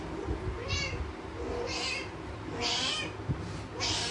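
Female cat in heat calling with short, high meows, about one a second, five in a row. This is heat calling in a spayed cat, which the owner puts down to ovarian remnant syndrome.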